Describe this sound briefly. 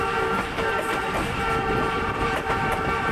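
Moving passenger train heard from a coach window: steady rumble and clatter of the wheels on the track.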